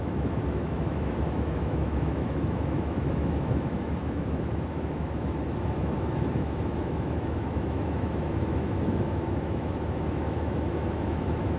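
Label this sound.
ship engine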